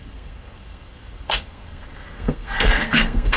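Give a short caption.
Craft items being handled and set down on a tabletop.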